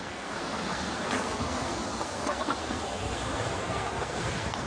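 Steady rushing of wind and surf, with a few faint clicks.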